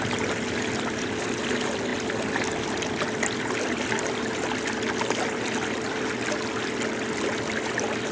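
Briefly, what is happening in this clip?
Water lapping and trickling against a small boat, a steady splashing wash with small ticks throughout, over a faint steady hum.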